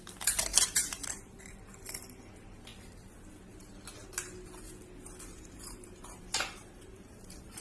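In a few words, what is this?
spoon and bowl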